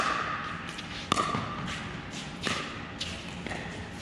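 Pickleball paddles hitting a plastic pickleball back and forth in a rally: a series of sharp pops about a second or so apart, each followed by a short echo.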